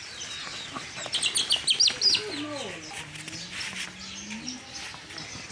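Farmyard chickens calling: a quick cluster of sharp, high chirps about a second in, then lower drawn-out calls that glide up and down.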